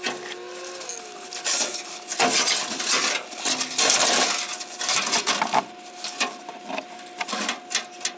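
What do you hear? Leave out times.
Microwave oven running with a steady hum, sped up threefold.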